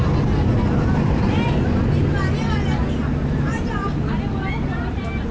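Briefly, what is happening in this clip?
Passenger coach rolling slowly during shunting, a low rumble with a steady low hum, with people's voices talking over it; the whole sound slowly fades.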